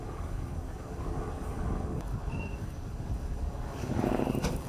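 Steady low drone of a police helicopter overhead, with a short louder burst of noise about four seconds in.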